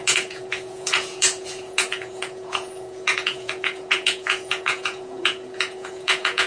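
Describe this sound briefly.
Bubbles of a large silicone pop-it fidget toy being pressed in by fingers, one after another.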